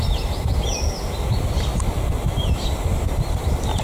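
Small birds calling with quick high chirps, a run of them at the start and a few more later, over a low rumble on the microphone. Sharp clicks about halfway and again near the end.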